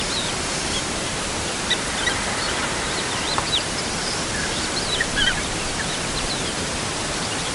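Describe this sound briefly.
European bee-eaters calling.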